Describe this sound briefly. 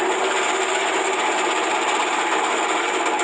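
Electric vegetable slicer machine running steadily, its motor and spinning cutter slicing whole onions fed through the hopper into rings, with stretches of louder rasping cutting noise.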